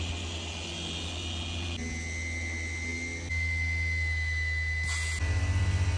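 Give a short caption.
Small handheld machine polisher running on car paintwork, a steady motor hum with a thin high whine.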